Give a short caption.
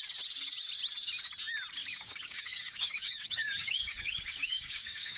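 Dense, noisy chorus of small songbirds chirping and twittering rapidly over one another, led by agitated common iora (cipoh) calls: a bird-lure recording for calling in wild birds.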